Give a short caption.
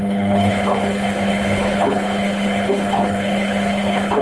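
Whirlpool Indiana 1400 front-loading washing machine turning its drum in a wash-cycle tumble.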